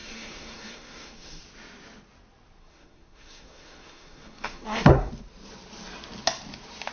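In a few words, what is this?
plastic wrap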